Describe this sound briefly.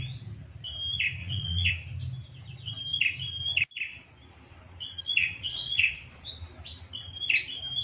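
Prenjak (prinia) calling.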